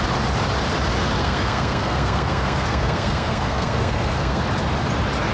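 Steady outdoor background noise with an unsteady low rumble of wind buffeting the microphone.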